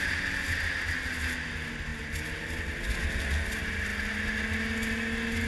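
Yamaha snowmobile running along a trail at cruising speed, heard from the rider's seat, with wind rumbling on the microphone. The engine note eases off around the middle and picks up and rises again in the second half.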